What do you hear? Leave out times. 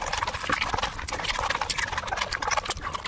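Close-miked eating by hand: wet mouth smacking and chewing, with fingers squishing through fish biryani rice, heard as a dense run of rapid, irregular clicks.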